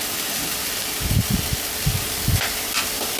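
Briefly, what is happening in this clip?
Minced chicken sizzling in a frying pan over a gas flame: a steady hiss with many scattered sharp clicks and a few low knocks.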